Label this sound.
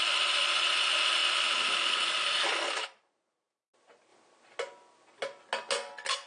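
drill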